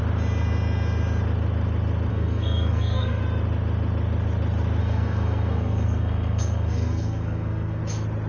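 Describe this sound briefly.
A single-deck bus's diesel engine running steadily, heard from inside the passenger saloon.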